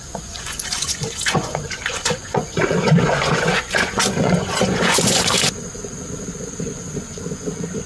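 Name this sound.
water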